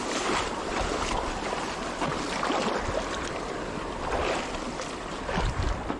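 Irregular splashing and rustling of feet stamping through grass at the edge of a shallow stream to drive fish into a scoop net, over the steady rush of the flowing water.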